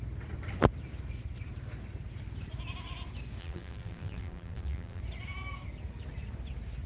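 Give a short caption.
Slingshot shooting with steel hex nuts.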